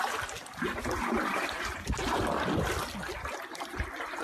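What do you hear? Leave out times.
Water splashing and trickling around a kayak being paddled.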